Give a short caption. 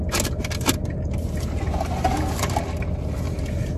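Steady low hum of a stationary car heard from inside the cabin, with scattered light rustles and clicks over it.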